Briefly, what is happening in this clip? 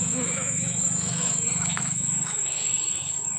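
Steady high-pitched insect drone, one unbroken held tone, over a faint low hum.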